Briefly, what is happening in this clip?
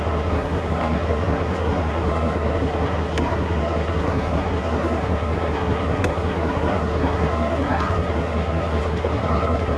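Taiwan Railways diesel-electric locomotive standing with its engine idling: a steady, even low hum that does not change. Faint voices of people nearby are heard over it.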